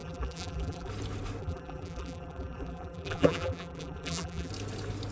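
Metal sink strainer guard being scrubbed with a wet cloth over a stainless steel sink: faint wet rubbing over a steady low hum, with one sharp knock about three seconds in.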